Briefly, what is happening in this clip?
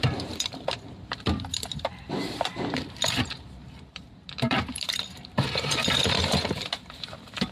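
Hammer blows on the concrete and ceramic-tiled wall of a tomb niche, with irregular sharp strikes as concrete and tile crack and break away.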